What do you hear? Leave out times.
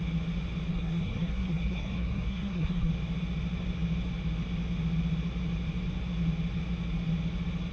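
Light training aircraft's engine and propeller droning steadily in level flight, heard inside the cockpit.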